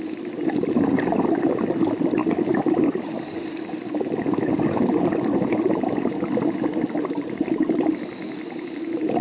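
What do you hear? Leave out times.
Muffled underwater water noise picked up by a camera submerged in the sea.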